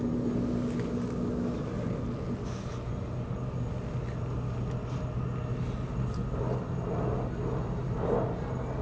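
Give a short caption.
Electric commuter train running: a steady rumble with a motor hum.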